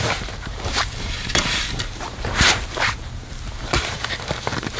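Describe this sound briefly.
Plastic snow shovel digging into and tossing snow.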